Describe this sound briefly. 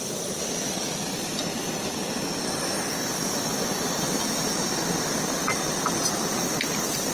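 Camp stove burner hissing steadily.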